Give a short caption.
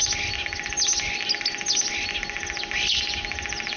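Common starling singing.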